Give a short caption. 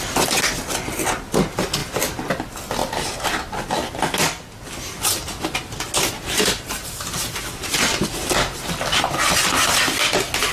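Thin cardboard product carton handled and opened by hand: flaps folded back and an inner carton worked loose. Irregular scraping and rustling of cardboard, with scattered sharp snaps and taps.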